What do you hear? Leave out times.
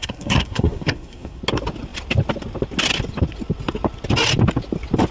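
Pine slats and small wooden parts being handled on a plywood workbench: an irregular clatter of knocks and clacks as pieces are set down and shifted, with scraping of wood on wood between them.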